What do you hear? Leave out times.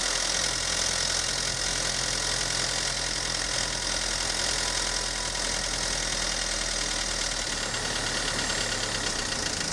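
Mercedes-Benz E250 BlueTec's OM651 four-cylinder twin-turbo diesel engine running while the car is driven slowly, picked up by a microphone in the engine bay.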